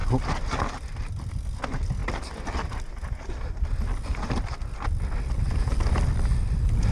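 Wind buffeting an action camera's microphone as a mountain bike descends a rocky singletrack at speed, with tyres rolling over stones and the bike rattling in many short knocks over the bumps.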